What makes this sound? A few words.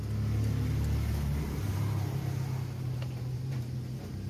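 vehicle engine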